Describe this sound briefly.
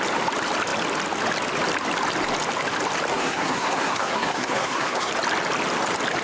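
Steady rushing, trickling water like a flowing stream, even and unbroken.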